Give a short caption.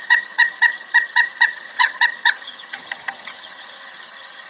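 Male pileated woodpecker hammering on a wooden suet log hung from metal balcony railings.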